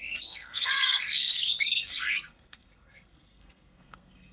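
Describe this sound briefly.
House crows calling in loud bouts of harsh caws, several birds overlapping at times, with quieter gaps between the bouts and some higher, chirpier calls mixed in.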